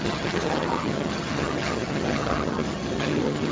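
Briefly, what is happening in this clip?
Freight train cars rolling past close by, a steady rumble with wheels clattering over the rail joints.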